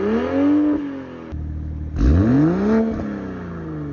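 BMW M240i's turbocharged 3.0-litre inline-six revved at standstill through a stainless-steel aftermarket exhaust: two quick blips that rise and fall back, with a third starting near the end.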